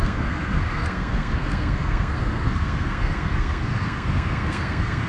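Outdoor background noise: a steady low rumble with no distinct events, and a faint high chirp repeating a little more than once a second.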